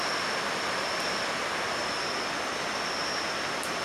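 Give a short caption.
Steady rushing of a swollen river's current.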